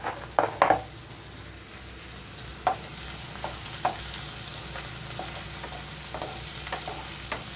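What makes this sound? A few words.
frying onions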